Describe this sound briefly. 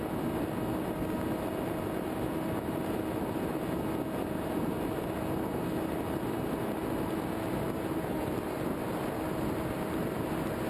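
Electric motor and propeller of an FPV model aircraft, heard from its onboard camera.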